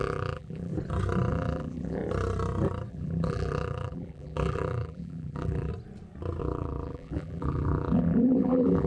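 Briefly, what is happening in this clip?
Lions growling while they feed together at a zebra kill.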